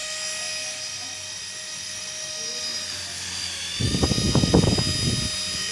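Small electric motor and rotor of a toy sensor ball helicopter spinning with a steady high whine, dipping slightly in pitch partway through. A loud stretch of low rumbling and knocking from handling the ball comes over it just after the middle, and the motor stops suddenly about five and a half seconds in.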